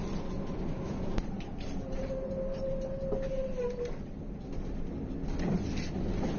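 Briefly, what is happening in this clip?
Steady engine and road noise heard from inside a moving bus's cab, broken by short two-note horn toots.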